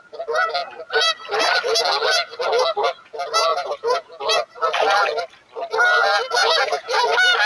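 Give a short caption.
A flock of water birds calling.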